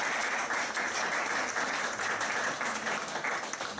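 Audience applauding, the clapping starting to die away near the end.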